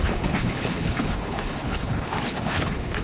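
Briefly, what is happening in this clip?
Silken Windhound puppies moving about on the ground, heard as faint scattered pattering taps and rustling.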